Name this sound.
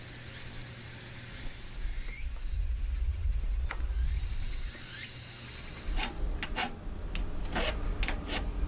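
insects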